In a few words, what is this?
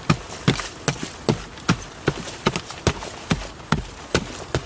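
pickaxe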